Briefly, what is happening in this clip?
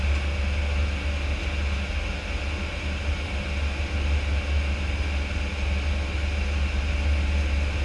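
Steady flight-deck noise of an Airbus A319 in the climb: a constant low rumble under a rushing hiss of air, with no change in pitch or level.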